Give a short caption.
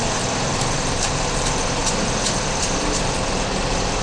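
Steady background rumble like road traffic, with a few faint clicks.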